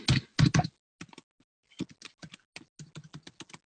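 Typing on a computer keyboard: a few louder key presses in the first second, then faint, irregular keystrokes.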